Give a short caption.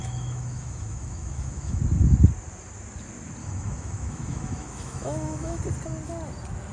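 Insects trill steadily at a high pitch throughout.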